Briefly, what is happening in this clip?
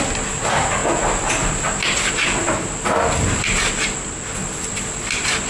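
Kitchen knife slicing a block of tempeh on a plastic cutting board: faint, irregular taps as the blade goes through and meets the board, about eight in all.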